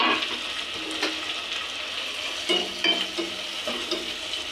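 Chopped tomatoes and onions sizzling faintly in ghee and oil in a pan. A spatula stirs them, knocking and scraping against the pan about five times, the loudest just after the start.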